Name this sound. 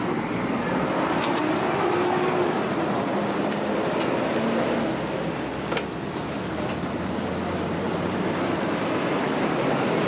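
traffic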